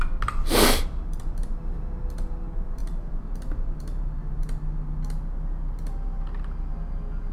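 Computer keyboard keystrokes and clicks: a quick run of keys at the start, a louder short puff of noise about half a second in, then scattered single clicks and a short cluster of clicks near the end.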